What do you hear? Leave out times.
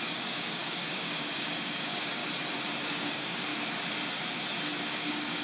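Automatic tunnel car wash running: a steady rush of water spray and swinging cloth curtain brushes with machinery noise.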